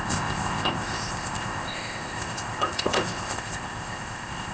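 Brake pads being worked out of a disc-brake caliper bracket: a light metallic click about a second in and a few more clicks and clinks around three seconds in.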